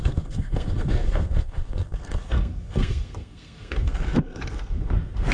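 A crate of plastic water bottles jostling and knocking as it is carried up stairs, over a heavy low handling rumble. It stops abruptly near the end.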